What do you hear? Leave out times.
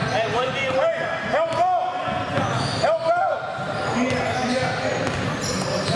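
Basketball game on an indoor court: the ball bouncing on the hardwood as it is dribbled, mixed with players and spectators calling out and talking, all echoing in a large gym.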